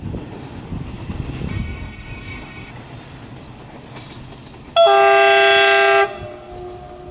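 Approaching train sounding its horn: one blast of about a second and a half, a chord of several steady tones, with a fainter ringing tail after it, given as a warning on the approach to a level crossing. Low rumbling noise before it.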